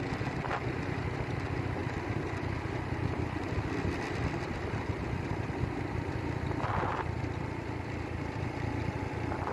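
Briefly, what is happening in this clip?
Motorbike riding at a steady speed on a paved road, heard from on the bike: steady engine noise mixed with an even rush of wind and tyres.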